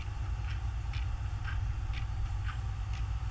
Bolton Hill, Baltimore, MD, USA - Clock in Carter